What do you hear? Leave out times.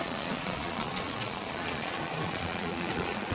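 Tinplate toy trains running on three-rail track: a prewar Lionel Standard Gauge 9U electric locomotive with its freight cars and a postwar Lionel Texas Special diesel.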